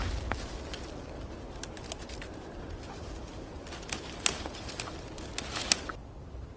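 Dry grass and twigs rustling and crackling as hands pull them from dead brush to gather tinder, with a scatter of sharp snaps that stop a little before the end.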